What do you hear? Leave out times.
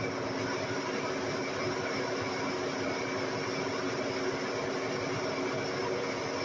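Engine lathe running steadily while drilling through a steel chuck shank: a constant hum of motor and spindle gearing with several unchanging whining tones.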